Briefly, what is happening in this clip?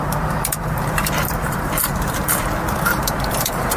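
Crinkling of a foil burrito wrapper and chips being handled, heard as scattered sharp clicks and crackles over a steady low hum inside a car.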